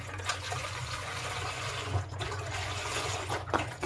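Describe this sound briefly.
Milk pouring in a steady stream from a one-litre carton into an aluminium saucepan.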